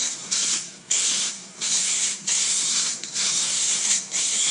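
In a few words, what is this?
spray can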